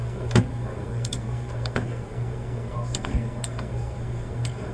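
Irregular, scattered clicks of someone working a computer keyboard and mouse, about a dozen sharp taps over a few seconds, over a steady low electrical hum.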